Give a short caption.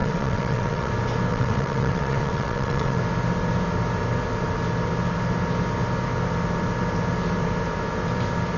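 Steady machine hum with a few constant whining tones over it, unchanging throughout.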